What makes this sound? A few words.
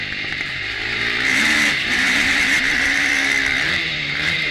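motorcycle engine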